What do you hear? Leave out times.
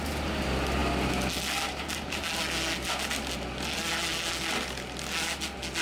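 Caterpillar 315D excavator's diesel engine running with a hydraulic disc mulcher head spinning.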